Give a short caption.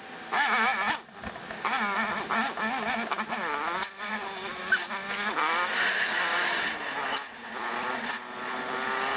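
BMW F800GS parallel-twin engine running under way, its pitch rising and falling with throttle and gear changes, with several short drops.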